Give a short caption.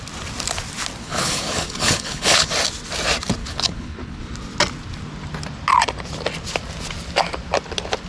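A bulk caulking gun being loaded with sealant from a pail.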